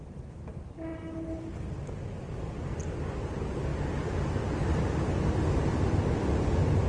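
A short horn note about half a second in, then the rumble of a passing vehicle, growing steadily louder.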